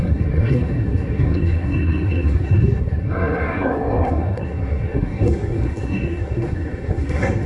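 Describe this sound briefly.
A freight train of tank cars rolling steadily past: a continuous rumble of steel wheels on rail. Short pitched sounds break in a few times.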